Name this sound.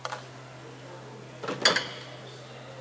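trash bag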